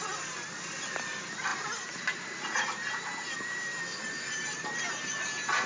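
Steel scraping, creaking and knocking as a long steel bar is levered against the plate of a large steel machine bucket, with a few sharp knocks along the way. A steady high whine runs underneath, and a loud clang comes near the end.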